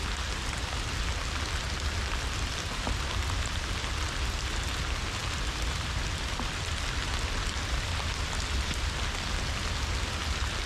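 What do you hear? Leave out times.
Steady rain pattering, with many small drop ticks, over a steady low rumble.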